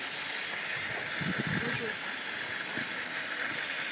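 Electric radio-controlled Traxxas truck running, its motor and geared drivetrain giving a steady whirring hiss as it drives across gravel.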